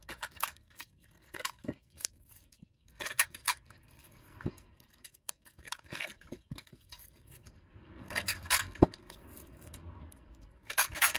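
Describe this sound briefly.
Nuetech adhesive rim tape being peeled off its roll and pressed by hand onto a spoked motorcycle rim, in irregular crackling tears and rubs.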